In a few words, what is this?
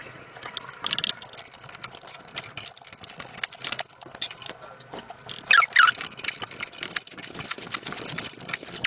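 hand tools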